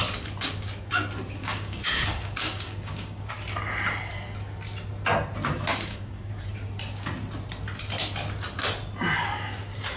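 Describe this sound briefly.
Ratchet strap being cranked in short strokes: irregular metallic clicks and clunks as it draws a Ford 9-inch rear axle down onto the leaf-spring perches and their dowel pins. A steady low hum runs underneath.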